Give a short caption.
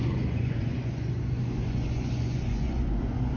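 Expressway traffic with heavy road vehicles passing: a steady engine rumble whose engine notes swell and fall as vehicles go by.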